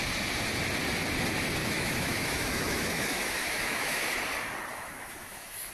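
Rough surf breaking and washing up a pebble beach, a steady rushing that swells to its loudest around the middle and then fades near the end.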